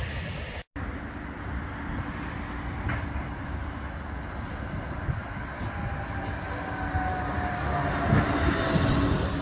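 Bombardier Flexity 2 tram approaching and passing close, over a steady hum; its drive whines down in pitch as it slows into a stop.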